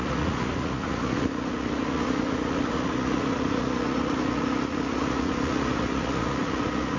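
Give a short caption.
Honda dual-sport motorcycle's single-cylinder engine cruising at a steady speed, its note holding one even pitch, heard on board.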